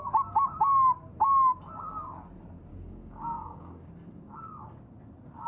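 Several zebra doves (perkutut) cooing: a quick run of overlapping coos in the first two seconds, then a few single coos spaced about a second apart.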